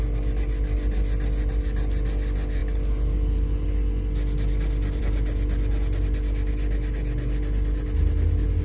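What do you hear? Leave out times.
Colouring strokes on paper: a colouring tool scrubbing rapidly back and forth, pausing briefly a few times, over a steady low electrical hum.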